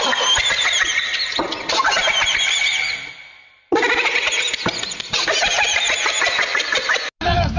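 Shrill, high-pitched squealing laughter from several people. It fades out about halfway, breaks off in a short silence, then starts again abruptly. Near the end it cuts to a different, lower-pitched voice sound.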